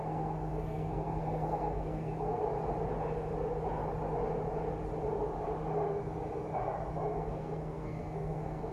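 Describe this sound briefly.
Bangkok MRT metro train running between stations, heard from inside the carriage: a steady rumble with a constant hum.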